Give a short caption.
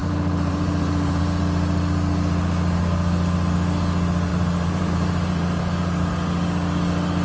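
An old John Deere excavator's 404 six-cylinder diesel running steadily as the machine tracks along, growing slowly louder as it comes closer.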